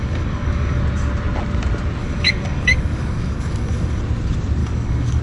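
Harley-Davidson Road King's V-twin engine idling with a steady low rumble. Two short high chirps sound about halfway through.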